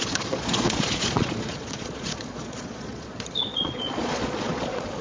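Dry scratching and rustling clicks in the first second or so, then a single short bird chirp falling slightly in pitch about three and a half seconds in.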